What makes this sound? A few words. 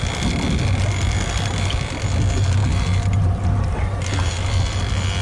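fishing reel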